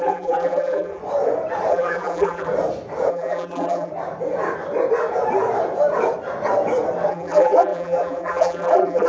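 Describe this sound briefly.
Many dogs barking and yipping at once in an animal shelter's kennel block: a loud, continuous, overlapping din.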